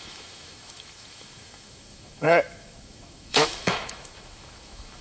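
Compound bow shot: a short pitched call a little before the middle, then a sharp crack of the bowstring's release, followed a moment later by a second, fainter crack as the arrow strikes.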